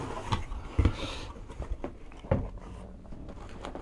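Cardboard box being opened by hand: its flaps are lifted and the box is handled, with a few light knocks and a short scraping rustle about a second in.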